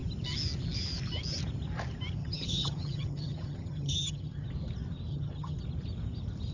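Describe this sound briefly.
A flock of birds calling.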